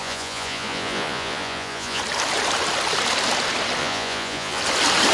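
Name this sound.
ocean waves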